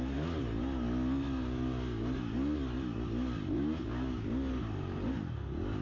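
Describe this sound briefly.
Off-road dirt bike engine heard from onboard the bike, revving up and down continuously as the throttle is opened and closed, with quick rises and falls in pitch and no pause.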